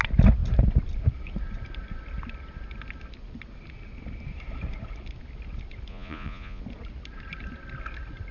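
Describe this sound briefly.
Muffled underwater noise picked up by a GoPro in its waterproof housing.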